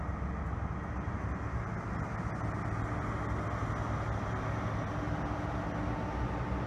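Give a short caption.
Diesel InterCity 125 high-speed train pulling slowly out of the station: a steady engine drone with rolling wheel noise, growing gradually louder as the rear power car draws near.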